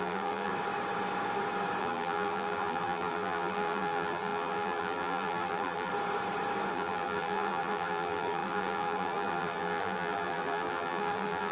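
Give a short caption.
BGA rework station running its heating profile: a steady rush of blowing air with a constant mid-pitched hum, as the board is heated to melt the solder under the HDMI port.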